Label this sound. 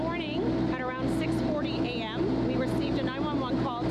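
vehicle engine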